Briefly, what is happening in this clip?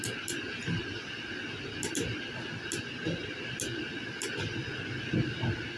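Computer mouse clicking: about fifteen sharp, short clicks at irregular intervals, some in quick pairs, over a faint steady hum.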